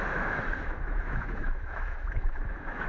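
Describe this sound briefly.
Sea water splashing and sloshing around the microphone as the camera is taken into the sea.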